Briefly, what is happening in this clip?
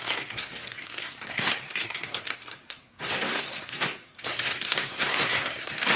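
Paper and clear cellophane flower wrapping rustling and crinkling as the bouquets are unwrapped and handled, in irregular spells with brief pauses.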